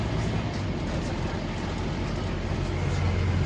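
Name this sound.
bus engine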